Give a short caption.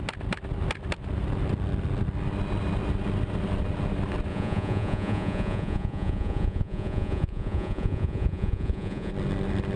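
Helicopter in flight: the steady drone of its engine and rotor, with wind buffeting the microphone.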